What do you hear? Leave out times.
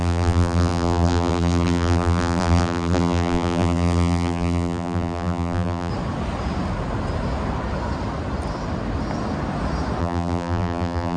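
City street traffic: a steady low rumble of engines and tyres, with several vehicles swelling past in turn.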